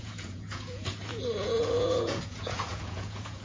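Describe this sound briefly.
Trading cards being flipped through in the hand, with scattered soft clicks and slides of card stock.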